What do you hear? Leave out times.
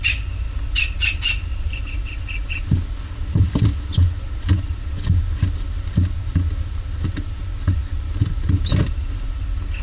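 Barn owl nestlings calling in a wooden nest box.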